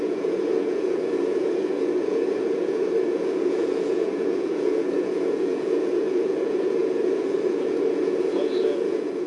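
Steady roar of NASA's QM-1 five-segment solid rocket booster firing in a static test, played through a screen's speaker, so it sounds thin and muffled with little deep rumble.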